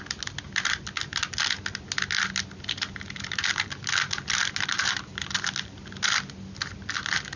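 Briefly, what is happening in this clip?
3x3 Rubik's cube turned rapidly by hand in a solve: a fast, irregular run of plastic layer-turn clicks and clacks, with a few short pauses.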